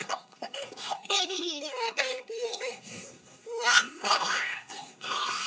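Baby laughing in repeated high-pitched bursts, with breathy squeals, the longest near the end.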